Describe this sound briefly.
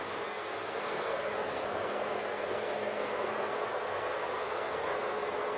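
Radio-controlled model dump trucks driving, a steady mechanical whirring and rumbling from their motors and drive gear.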